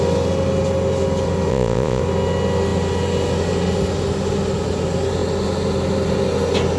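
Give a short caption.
Bobcat compact track loader's diesel engine running steadily under work, with a steady higher hum over its low drone. A few sharp knocks come through it while the loader shifts a pine log onto a dump trailer.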